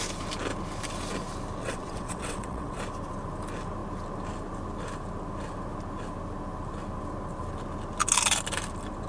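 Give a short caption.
Crunching on Sun Chips: sharp bites and chewing crunches at irregular intervals.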